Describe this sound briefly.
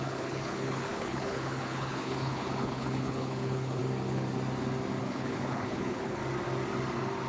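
Southern Class 171 Turbostar diesel multiple unit moving along the platform.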